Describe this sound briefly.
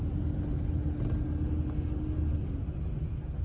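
Coach bus driving, heard from inside the passenger cabin: a steady low rumble of engine and road noise.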